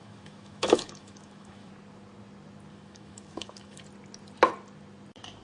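Soft cooked vegetables in their juice dropping off a ladle into a plastic food processor bowl: wet plops, the loudest about half a second in and again near the end, with a couple of fainter ones between.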